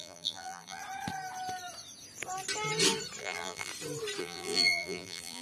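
Rooster crowing, one long drawn-out call starting about half a second in, followed by shorter calls and a few scattered knocks.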